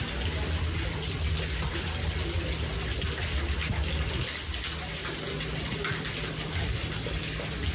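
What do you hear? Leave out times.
Steady rushing of running water, with a low rumble underneath.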